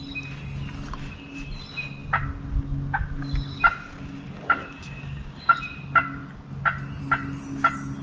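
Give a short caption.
Wild turkey gobbler gobbling repeatedly. Scattered short calls come first.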